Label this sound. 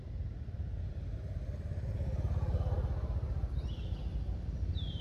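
vehicle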